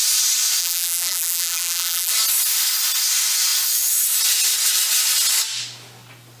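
Compressed-air blow gun hissing in one steady blast of about six seconds through an open rifle action, blowing out water left from cleaning; the hiss starts abruptly and dies away near the end.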